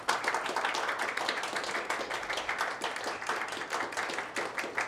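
Audience applauding: a dense, steady patter of hand claps that starts suddenly as a letter of appointment is handed over.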